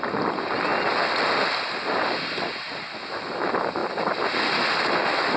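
Small waves washing up on a beach and drawing back, the surf noise swelling and easing every couple of seconds, with wind buffeting the microphone.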